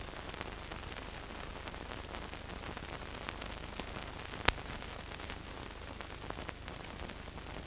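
Hiss and faint crackle of a silent film's blank soundtrack, with a low hum under it and one sharp pop nearly four and a half seconds in.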